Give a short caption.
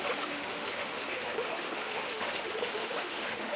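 Flowing water, a steady babbling and trickling like a stream running over rocks.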